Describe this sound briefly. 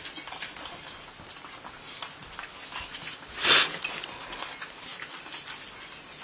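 Pug puppies moving and being handled on an absorbent puppy pad: scattered small clicks, crackles and rustles throughout.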